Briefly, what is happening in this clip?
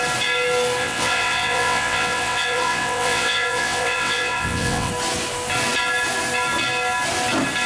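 Steam locomotive CNJ 113, a 2-8-0 Consolidation, hissing steam as it eases up to a grade crossing.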